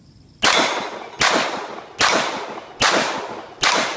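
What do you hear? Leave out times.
Gunfire from handguns firing at steel targets.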